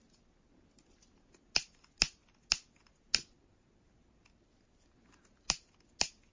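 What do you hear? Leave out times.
Scissors and a small lighter at work on nylon crochet thread ends, trimming and sealing them. A few faint snips come first.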